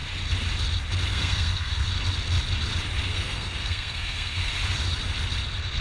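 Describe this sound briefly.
Motorcycle riding at road speed, heard as steady wind rush on the bike-mounted camera microphone over the low rumble of the engine and tyres.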